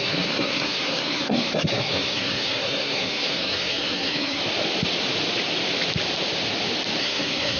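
Steady rushing of a fast-flowing jungle river, with a few sharp clicks and snaps from footsteps and handling, clustered about one and a half to two seconds in.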